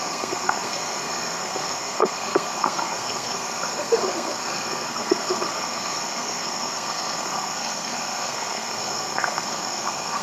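A steady chorus of crickets and other insects, faint, with a few soft clicks and knocks scattered through it.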